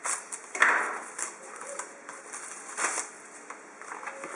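A cardboard trading-card box being handled and opened by hand, with irregular scraping, rustling and clicking of the cardboard. The louder scrapes come about a second in and again around three seconds in.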